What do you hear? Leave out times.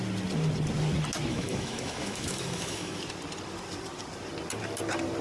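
Tow truck's engine running steadily while its hydraulic wheel-lift controls are worked. The engine's tone shifts in pitch a few times, and a few sharp metallic clicks sound over it.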